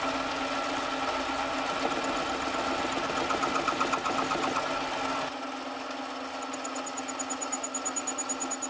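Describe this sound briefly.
Small benchtop metal lathe running steadily with a DMLS titanium part spinning in its three-jaw chuck during a boring cut.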